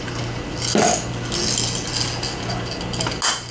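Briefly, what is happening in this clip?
Hard plastic toy rings and a clear plastic bin knocking and clattering on a wood floor as a baby handles them.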